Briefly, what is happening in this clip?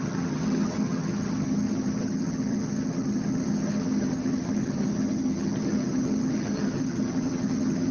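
Steady in-cockpit noise of an A-10 Thunderbolt II in flight: its two TF34 turbofan engines and the rushing air, a constant drone with a low hum.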